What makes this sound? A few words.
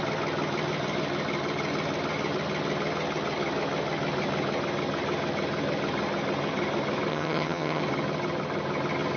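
engine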